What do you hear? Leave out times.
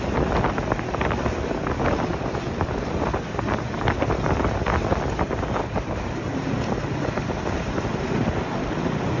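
Snowmobile riding through snow, heard from on board: its engine and track running steadily under heavy wind buffeting the microphone.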